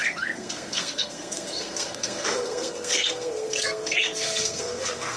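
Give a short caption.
Small caged pet birds chirping in many short, scattered calls, with wings fluttering.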